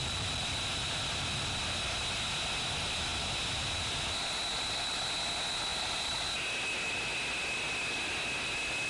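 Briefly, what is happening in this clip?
Jet turbine running on the ramp: a steady rushing hiss with a high whistling whine on top. The whine jumps abruptly in pitch several times.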